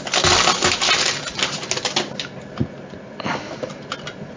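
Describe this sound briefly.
Plastic shrink wrap being torn off a sealed trading-card box and a foil card pack being torn open, both crinkling and crumpling in the hands.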